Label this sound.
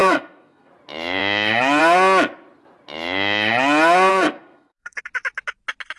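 cow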